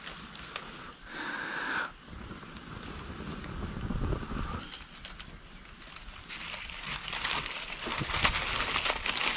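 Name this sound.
tinder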